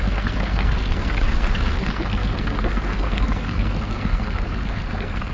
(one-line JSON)
{"title": "cologne, breite strasse, dumont brunnen", "date": "2008-08-02 14:24:00", "description": "das laute plätschern des dumont brunnens, nachmittags in windiger wettersituation\nsoundmap nrw: social ambiences/ listen to the people - in & outdoor nearfield recordings", "latitude": "50.94", "longitude": "6.95", "altitude": "52", "timezone": "Europe/Berlin"}